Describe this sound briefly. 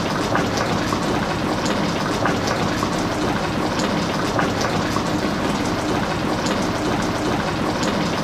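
Seafood and vegetable broth boiling in a frying pan: a dense, steady crackle of many small bubbles bursting.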